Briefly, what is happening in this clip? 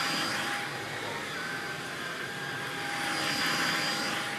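Vacuum cleaner running with a steady motor whine while it is pushed back and forth over a shag rug.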